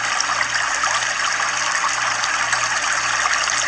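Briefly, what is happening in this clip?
Fast-moving flash-flood water rushing steadily past submerged houses, a continuous full rush of water noise with no break.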